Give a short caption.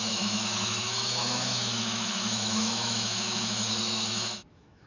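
Angle grinder fitted with a sanding disc, running and sanding the top of a wooden box: a steady motor whine with a hissing rasp.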